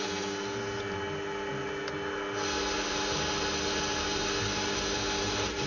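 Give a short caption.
Small benchtop metal lathe running steadily, its motor and gearing giving a constant whine while the cutting tool turns a metal workpiece.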